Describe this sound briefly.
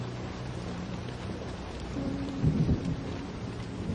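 Steady rain falling.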